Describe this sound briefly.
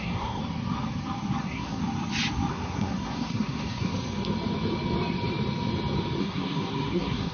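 Used-oil burner stove burning with a steady low rumble.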